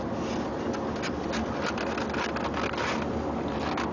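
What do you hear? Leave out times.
Steady road and engine noise heard inside a moving car's cabin, with scattered light clicks and taps throughout.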